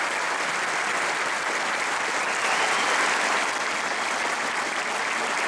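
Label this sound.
applause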